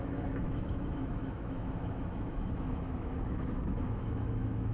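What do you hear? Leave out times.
Steady engine and road noise heard inside a vehicle's cab while driving at motorway speed, with a constant low drone.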